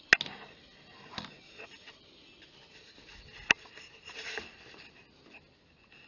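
Handling noise: two sharp knocks about three seconds apart, with lighter clatter and rustling between and after them, as things are moved about by hand.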